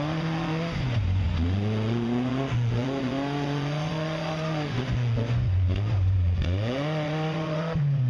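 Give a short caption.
Tube-frame rock-crawler buggy's engine revving hard as it climbs a steep slope. The revs are held high.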